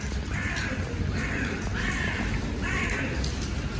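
A bird cawing: about five short, harsh calls in a row, roughly two-thirds of a second apart, over a steady low rumble.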